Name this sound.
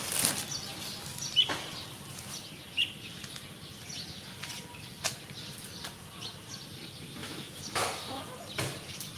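birds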